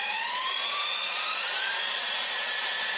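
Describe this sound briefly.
Electric drill running in rotary mode without hammer action, its bit boring a pilot hole into a nano white granite countertop.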